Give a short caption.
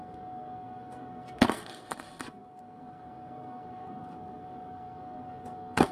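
Wire-feed welder tack-welding a steel exhaust header tube.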